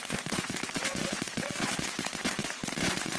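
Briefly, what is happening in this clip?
Ground firework fountain crackling: a dense, rapid run of small sharp pops that goes on without a break.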